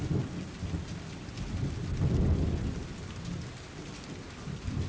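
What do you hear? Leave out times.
Thunderstorm: steady rain with two long rolls of low thunder.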